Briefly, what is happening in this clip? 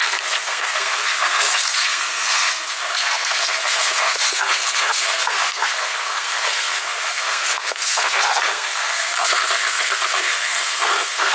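Underbody car wash: jets of warm water spraying against the underside and body of a Fiat 500, heard from inside the cabin as a hiss.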